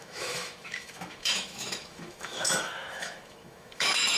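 Steel wrenches clinking against each other and against metal as they are handled and put back in their places: a few separate clinks with a high metallic ring, the loudest clatter about four seconds in.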